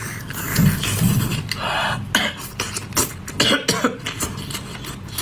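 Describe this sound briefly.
Eating sounds of a person biting, sucking and chewing whole octopus: wet mouth clicks and smacks at irregular intervals, with a few short throaty sounds in between.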